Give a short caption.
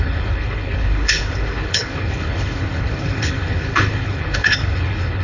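Sharp metallic clicks of a 1946 nickel Zippo lighter being handled, its hinged lid and insert knocking and snapping: about seven clicks, several in pairs, over a low steady hum.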